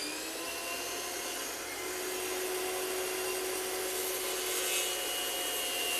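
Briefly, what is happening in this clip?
Corded circular saw starting up and cutting a long angled cut through a softwood board. The motor spins up to speed and runs steadily under load, its pitch holding without bogging down because the kerf is held open so the blade doesn't bind.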